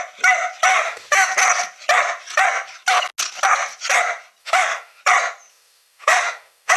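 A young dog barking repeatedly at its owner, short sharp barks about two a second, with one brief pause before a last couple of barks. It is demand barking for attention or play.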